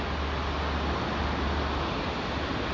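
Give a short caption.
Steady outdoor background noise: an even rushing hiss over a low rumble, with no distinct events.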